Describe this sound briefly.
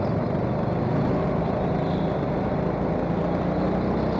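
Go-kart engine running hard, heard from on board, its pitch rising and falling a little through the corners.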